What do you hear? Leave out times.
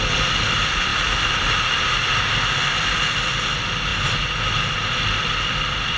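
Suzuki SV650's V-twin engine running as the motorcycle is ridden at speed through bends, mixed with wind rushing past a helmet-mounted microphone.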